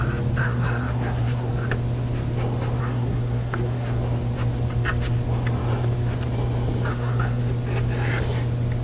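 Razor blade scraping wet paint on illustration board: faint, irregular short scrapes and ticks, over a steady low hum.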